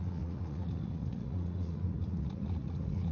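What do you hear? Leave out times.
Road noise inside a moving car: a steady low rumble of tyres and engine.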